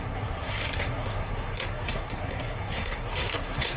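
Light clicks and crinkles of a thin aluminium foil pie tin as fingers press pastry lattice strips down onto its rim. The clicks come irregularly, the sharpest about two seconds in and several in quick succession near the end.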